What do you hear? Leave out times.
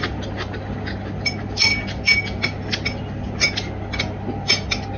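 Metal spoon clinking and scraping against small ceramic bowls as someone eats, in many short, irregular clicks, with a steady low hum underneath.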